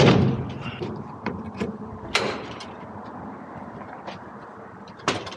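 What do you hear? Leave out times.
Clunks and clatter of a semi-truck tractor being uncoupled from its trailer.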